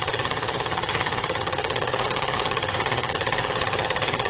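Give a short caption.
Cine film projector running steadily, a continuous mechanical sound from its motor and film mechanism over a strong low hum.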